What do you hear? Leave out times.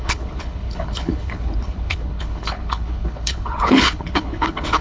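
A person eating.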